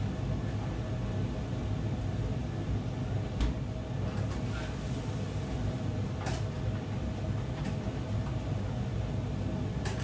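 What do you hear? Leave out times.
Steady roar of a commercial kitchen's extractor hood and lit gas wok burners, with a constant hum. Several sharp knocks and clanks of cookware and utensils break through it.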